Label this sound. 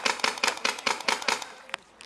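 paintball gun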